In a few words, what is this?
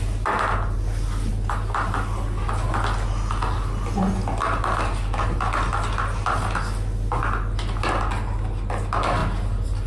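knocking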